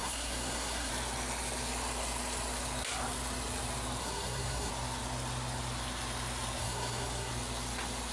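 Steady low hum of a motor running, with one sharp click about three seconds in.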